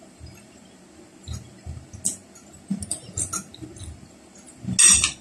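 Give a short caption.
Close-up eating sounds of a person eating spicy minced-pork larb from a spoon.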